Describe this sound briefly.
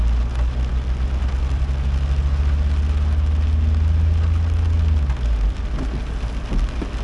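Car driving on a wet road in heavy rain: a steady low engine and road rumble with a faint hiss of rain.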